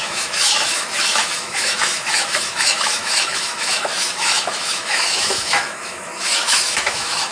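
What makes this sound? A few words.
spatula stirring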